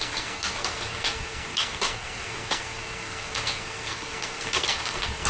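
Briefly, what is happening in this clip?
Irregular, sparse clicks of a computer keyboard and mouse, over a faint steady electrical hum.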